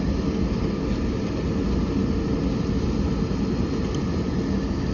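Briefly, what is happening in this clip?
Steady low rumble of a jet airliner's cabin as it taxis, its engines at low power, heard from inside the cabin, with a faint steady hum and a few faint ticks.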